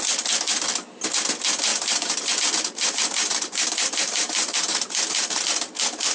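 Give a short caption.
1956 Smith-Corona Silent Super manual typewriter being typed on: rapid runs of key and typebar strikes, broken by a few short pauses.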